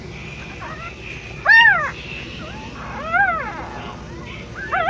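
Newborn puppies crying: three high-pitched squeals, each rising and falling in pitch, about a second and a half apart.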